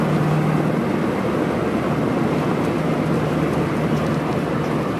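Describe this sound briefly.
1965 Morris Minor convertible being driven: its small four-cylinder A-series engine runs at a steady cruise under continuous road and wind noise, the engine note shifting a little in pitch now and then.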